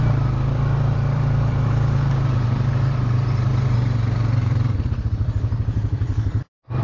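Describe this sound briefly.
Quad bike engine running steadily at low, even revs.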